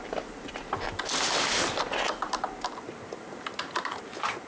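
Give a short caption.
Typing on a computer keyboard in quick runs of key clicks.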